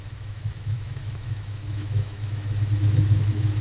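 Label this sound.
owl box microphone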